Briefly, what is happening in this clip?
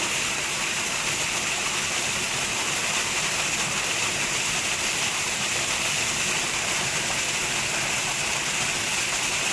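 White water rushing and splashing over rocks in a small cascade: a steady, unbroken rush.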